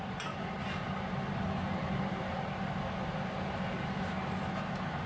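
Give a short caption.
Hand hammer striking red-hot iron held in tongs on the anvil.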